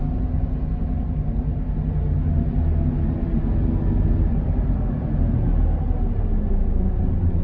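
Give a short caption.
A Scania K280UB bus's five-cylinder Scania DC9 diesel, heard from inside the passenger cabin.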